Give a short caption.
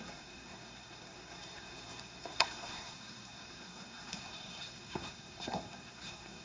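Eggplant and minced chicken adobo sizzling quietly and steadily in a non-stick pan while it is stirred. A spatula knocks against the pan a few times.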